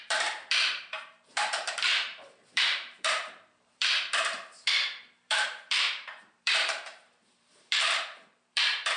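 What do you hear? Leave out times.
Practice sticks clacking together as partners strike in a double-stick drill.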